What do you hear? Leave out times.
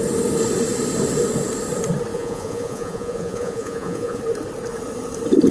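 Scuba diver breathing through a regulator, heard underwater.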